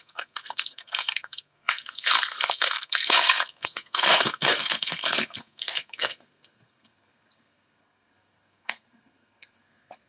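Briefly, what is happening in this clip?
Plastic wrapping on a sports trading card box being torn open and crinkled by hand, in irregular crackling bursts.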